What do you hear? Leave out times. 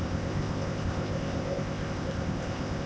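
Hydroseeder's engine running steadily at a constant speed while a load of hydraulic mulch slurry is mixed in the tank, a loud, even drone with a fixed hum.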